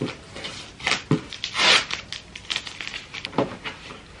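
Cardboard shipping box being handled and opened: a series of knocks and scrapes of the cardboard, with a short rasp about two seconds in.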